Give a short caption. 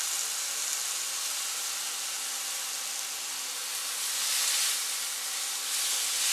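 Vegetables sizzling in a frying pan.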